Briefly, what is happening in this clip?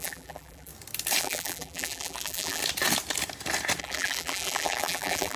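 A foil trading-card pack wrapper being torn open and crinkled by hand.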